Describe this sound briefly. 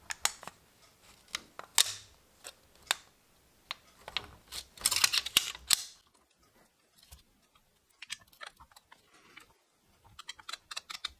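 Ballpoint pen tip pressing and scraping letters into thin aluminium sheet cut from a drink can, resting on a plastic cutting board: irregular scratches and clicks.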